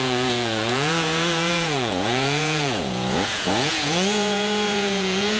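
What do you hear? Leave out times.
Chainsaw idling.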